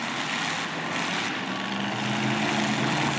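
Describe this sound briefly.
Several demolition derby cars' engines running hard, revving up and down as the cars accelerate and ram each other, with a few sharp bangs of impacts.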